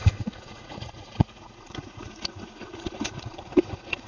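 Shallow stream running over rocks, heard faintly as a soft water hiss with scattered small splashing ticks, the sharpest about one and a half seconds in.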